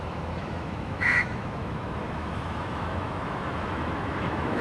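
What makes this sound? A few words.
bird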